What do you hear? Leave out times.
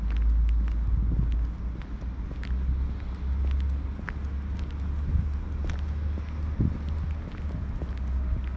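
Footsteps on a paved path, a string of short light clicks, over a steady low rumble of outdoor ambience.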